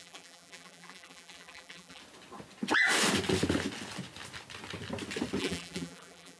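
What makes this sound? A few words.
dog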